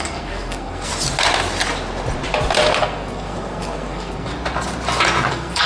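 Plastic car front-end parts being handled and fitted together by hand: irregular knocks, clicks and scraping, with a steady low hum underneath.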